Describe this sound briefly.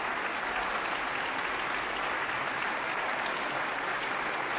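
Audience applause in a large concert hall.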